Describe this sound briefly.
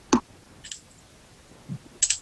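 A few isolated computer mouse clicks over near silence.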